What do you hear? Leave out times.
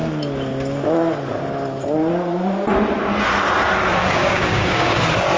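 Rally cars on a loose gravel stage passing one after another, among them a Fiat 131 Abarth, a Ford Escort Mk2 and a Ford Fiesta. Their engines rise and fall in pitch through hard acceleration and gear changes, with gravel noise from the tyres under the engine note.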